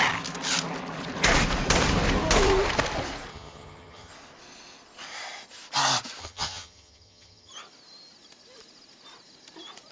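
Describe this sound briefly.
Dogs fighting.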